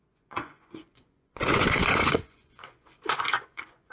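Tarot cards being riffle-shuffled on a table: a few light taps, then one long riffle about one and a half seconds in lasting nearly a second, and a shorter burst of card noise near the end as the deck is squared.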